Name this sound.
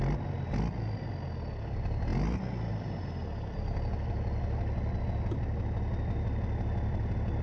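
tractor engine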